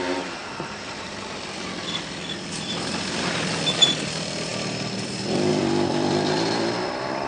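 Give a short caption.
Tomos moped's small two-stroke engine pulling away.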